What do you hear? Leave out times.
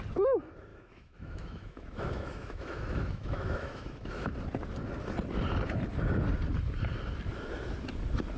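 Mountain bike ridden down a rocky dirt singletrack: continuous tyre and trail noise with many knocks and clatter from the bike over rocks and roots.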